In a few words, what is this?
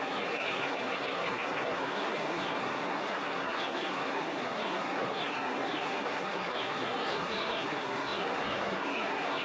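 stream and birds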